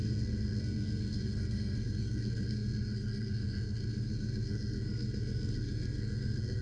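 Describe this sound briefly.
Chevrolet pickup's engine running at a steady idle at the tailpipe shortly after a cold start, loud and even.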